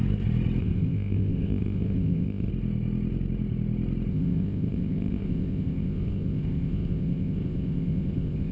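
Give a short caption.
Yamaha YZF-R1's inline-four engine idling.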